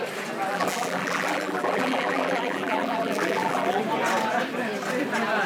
Malmö, Sweden - Malmö restaurants
Making a short walk on one of the main square of Malmö, sound of the restaurants, during a very shiny day off.
17 April 2019, 13:35